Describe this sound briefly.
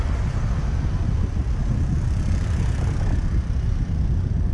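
Wind buffeting the microphone of a moving action camera: a loud, steady low rumble.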